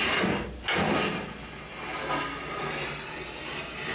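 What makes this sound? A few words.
sliding metal carriage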